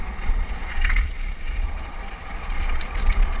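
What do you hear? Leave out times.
A mountain bike rolling fast down a dirt and gravel downhill trail. Wind buffets the on-bike camera's microphone in uneven low rumbles, over a steady rush of tyres on loose ground, with a few sharp knocks from the bike hitting bumps.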